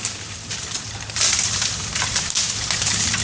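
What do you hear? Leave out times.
Irregular sharp cracks and snaps from the wood fibres of a partly cut poplar's felling hinge as the tree leans further over: the hinge beginning to crack and fail.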